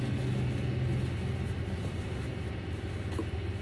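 Steady low rumble under handling noise and soft rustling of a fabric dust bag as a roller skate is pulled out of it, with one light click near the end.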